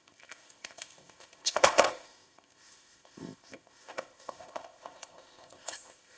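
Clinks and taps of metal engine parts as a Rover V8 front cover and oil pump are taken apart by hand, with a louder clatter of several sharp clicks about two seconds in and scattered lighter taps after it.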